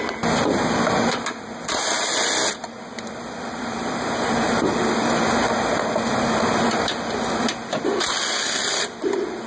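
Socket ratchet on a long extension clicking as it backs out a 12 mm bolt in the engine bay, with several sharper clicks of the tool against metal along the way.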